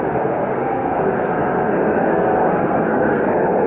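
Airliner engine noise, a steady rushing sound that grows a little louder toward the end.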